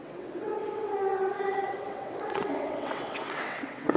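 A child's voice, faint in the background, making long drawn-out high-pitched vocal sounds that slide a little in pitch.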